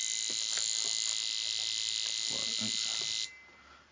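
Port fuel injectors firing rapidly on an EFI simulator, a steady high-pitched buzz that cuts off suddenly about three and a half seconds in as the fuel table cells are zeroed and the injectors are shut off.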